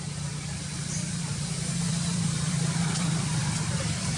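Steady low hum of a running engine, like a vehicle idling, getting louder about two seconds in, with two faint clicks about three seconds in.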